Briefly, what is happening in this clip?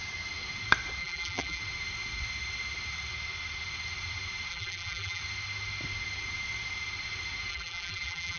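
Steady fan-like hiss with a faint high-pitched whine, from the cooling fan of the switched-on BE100 diode laser engraver idling between jobs.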